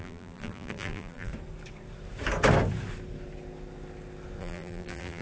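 Knocks and rustling as a person shifts about on the deck of a small fishing boat, over a steady low hum, with one loud rustling thump about two seconds in.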